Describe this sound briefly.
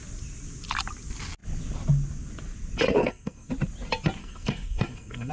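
A handful of sharp knocks.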